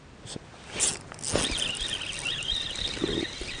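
A hooked fish splashing briefly about a second in, then a steady, wavering high whine from the fishing reel as line is wound in during the fight.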